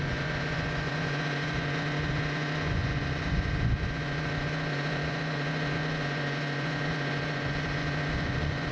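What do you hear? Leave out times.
Large farm tractor's diesel engine working under load.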